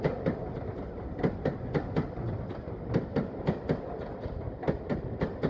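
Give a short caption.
Steam train approaching and passing close below, its rumble growing louder.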